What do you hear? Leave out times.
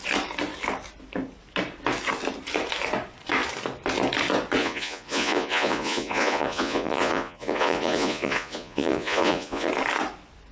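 A metal spoon stirring and scraping a foamy crunchy-slime mixture full of small foam beads in a clear bowl, a dense run of short, irregular sticky crackles.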